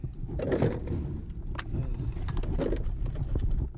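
Low rumbling wind and water noise on the microphone of a small open skiff rocking at sea, with a few sharp clicks and knocks from handling the fishing gear.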